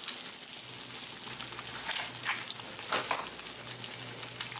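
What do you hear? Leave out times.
Eggs frying in hot oil in a pan: a steady crackling sizzle with several sharper pops of spitting fat.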